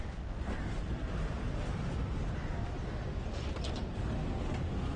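Steady low rumble of vehicle and street noise.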